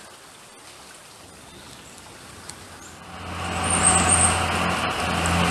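A steady engine drone fades up about halfway through and then holds, low and even. Before it there is only quiet background.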